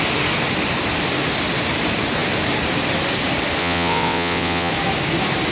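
Waterfall pouring down a rock face, a steady, unbroken rush of falling water.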